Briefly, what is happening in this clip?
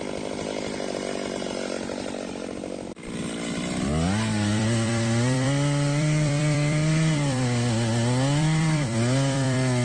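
Two-stroke chainsaw cutting into a large tree trunk, its engine note rising and dipping as the chain bites and bogs under load.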